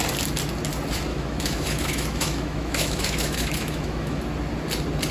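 Crinkling and rustling of a plastic sweets packet, a dense irregular crackle as it is pulled from a cardboard box and handled.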